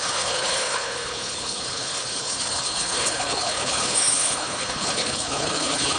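Steady mechanical noise from workshop machinery: a low hum under a wide, even hiss.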